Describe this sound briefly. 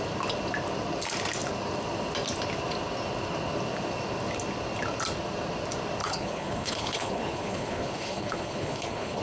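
Scattered light clicks, taps and drips as a slotted spoon moves wet, freshly sliced potatoes around in a glass dish and lifts them out of the water, over a steady low hiss.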